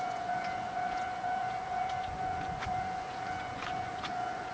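A steady, unwavering high-pitched tone with a few faint overtones, siren-like, over low background rumble, with a few faint scattered clicks.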